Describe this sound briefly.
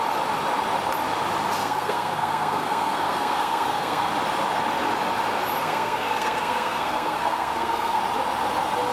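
Steady, loud mechanical-sounding noise with a constant hum, with a few faint clicks of containers being handled.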